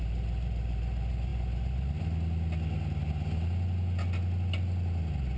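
Rock-crawling buggy's engine running under load as it climbs over boulders, its pitch rising about two seconds in and dropping again near the end. A couple of sharp clicks come about four seconds in.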